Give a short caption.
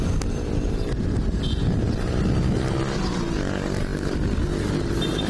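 A motor vehicle engine of road traffic running close by.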